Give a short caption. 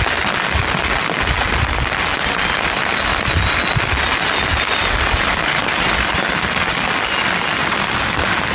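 Steady rain falling on muddy floodwater: an even hiss dotted with many small drop ticks.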